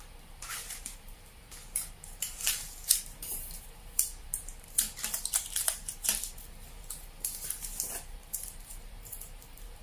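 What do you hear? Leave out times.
Aluminium foil crinkling in short, irregular crackles as it is squeezed and wrapped around the joints of a wire armature.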